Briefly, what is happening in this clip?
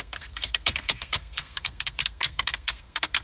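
Long fingernails tapping rapidly on a car's dashboard buttons and plastic console trim. The sharp clicks come in quick flurries with brief pauses between them.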